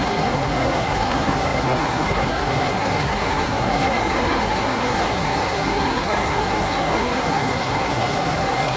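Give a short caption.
Kirovets K-700A tractor's YaMZ-238NB V8 diesel engine running steadily, with a steady high whine over the engine noise.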